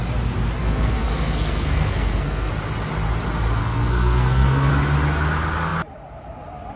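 Road traffic rumble, with a vehicle engine rising in pitch near the middle. The sound cuts off suddenly about five and a half seconds in, leaving quieter street ambience.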